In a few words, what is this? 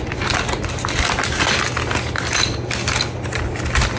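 plastic bag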